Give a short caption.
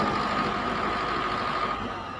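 Dump truck's diesel engine running raised to drive the tipper hydraulics as the loaded bed lifts, with a steady high whine over the engine note.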